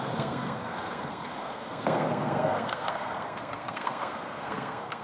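Ice hockey play in an indoor rink: skate blades scraping on the ice and sharp clicks of sticks on the puck, with a louder rush of noise about two seconds in.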